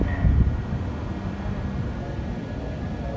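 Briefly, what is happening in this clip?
Downtown city street ambience.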